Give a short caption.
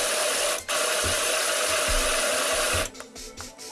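Electric pot chopper running, its blade whirring through green and red peppers to chop them fine.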